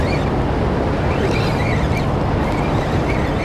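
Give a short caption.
Small waves washing steadily against jetty rocks, with a baitcasting reel being cranked to bring in a hooked fish.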